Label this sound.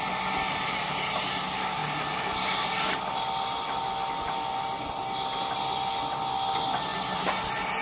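sawmill saw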